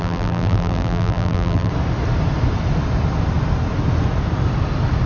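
Steady, loud, low rushing noise with no breaks or separate events.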